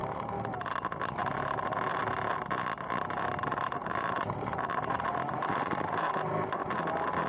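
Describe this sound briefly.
ATV engine running under way, its pitch rising and falling with the throttle.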